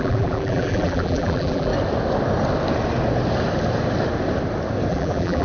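Wind rumbling steadily on the microphone, with the wash of small waves on choppy open water.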